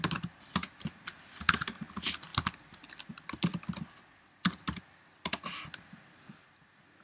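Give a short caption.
Keystrokes on a computer keyboard, typed in irregular bursts with short pauses between them.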